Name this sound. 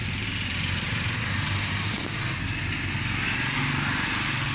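engine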